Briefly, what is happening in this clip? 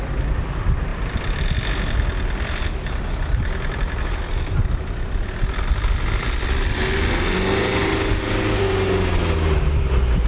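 A motor vehicle passing by.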